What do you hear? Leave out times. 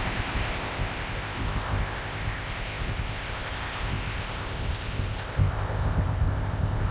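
Wind buffeting the microphone over the steady wash of surf on a beach.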